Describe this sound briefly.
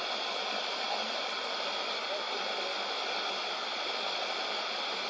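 Sony ICF-2001D shortwave receiver tuned to 11530 kHz AM, giving a steady hiss of static and noise, with any signal weak under it.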